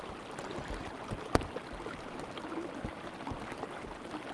neoscenes: changing the course of nature